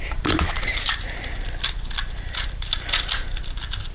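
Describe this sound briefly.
ShengShou Mr. M 2x2 speedcube being turned fast during a solve: a quick run of plastic clicks and clacks.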